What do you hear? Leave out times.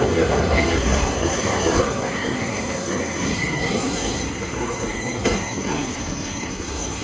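R142-family New York City Subway train running through the station, its wheels squealing in several high intermittent tones over a dense clatter of wheels clicking over the rail joints.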